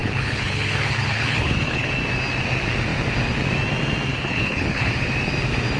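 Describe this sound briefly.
Quadcopter's electric motors and propellers whining steadily at a high pitch that wavers slightly, over a constant low rumble, heard from a camera on the craft itself.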